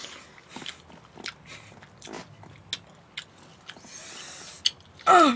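Eating sounds: chewing with scattered sharp clicks and taps of plastic dishes and chopsticks.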